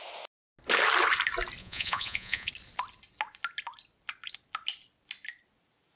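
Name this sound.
dripping liquid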